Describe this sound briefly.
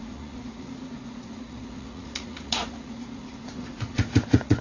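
Painting supplies handled on a table: a few faint clicks and small rustles over a steady low hum.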